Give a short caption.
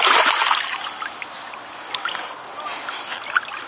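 A hooked fish splashing at the water's surface at the bank as it is brought in, in several loud bursts.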